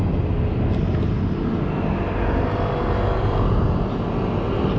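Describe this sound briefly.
Street traffic: vehicle engines passing on the road, heard as a steady low rumble.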